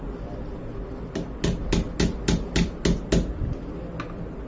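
Hammer striking about eight quick, even blows, roughly three a second, fixing a small plastic fiber junction box (HDB box) to the wall, then one faint tap near the end.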